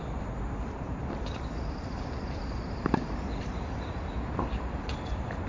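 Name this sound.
tennis ball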